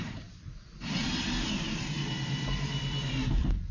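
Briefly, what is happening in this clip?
Power drill driving a screw into a wooden board in two runs of motor whir, the pitch sagging as the screw pulls the board in tight.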